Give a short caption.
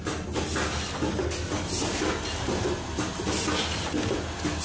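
Automatic vertical packing machine with a two-hopper weigher running continuously, clacking in an even rhythm as its sealing jaws close on the film and cut off sachets.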